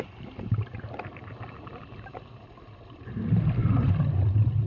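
Scuba diver exhaling through a regulator: a loud burst of bubbling begins about three seconds in, after quieter muffled underwater noise with a few sharp clicks.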